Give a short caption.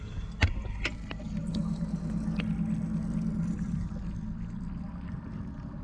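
A boat's livewell pump runs with a steady low hum, heard through the water of the livewell.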